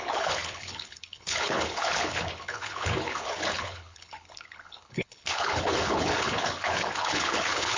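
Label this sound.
water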